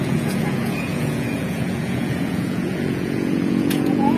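Steady low hum of a motor vehicle engine running near the roadside, with road traffic behind it.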